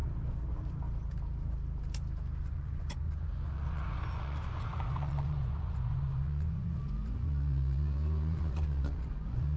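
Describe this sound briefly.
Ferrari 328 GTB's 3.2-litre V8 running steadily while cruising at light throttle.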